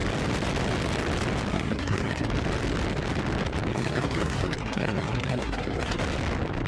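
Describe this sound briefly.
Steady wind rushing over the microphone of a camera on a moving motorbike, with road and engine noise mixed in.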